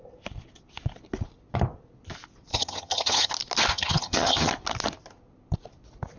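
Topps Gold Label baseball card pack wrapper being torn open by hand and crinkling. A few light crackles come first, then a run of loud tearing and crinkling in the middle, tapering off to a few clicks.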